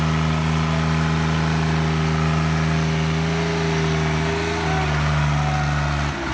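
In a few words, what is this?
tractor engine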